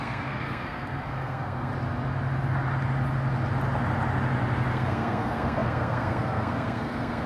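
Distant jet airliner's engines heard as it lands: a steady rumble with a low hum that swells to its loudest midway and eases off near the end.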